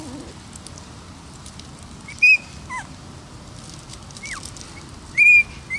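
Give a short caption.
Three-week-old Shiba Inu puppy whimpering in short, high-pitched whines that bend up and down.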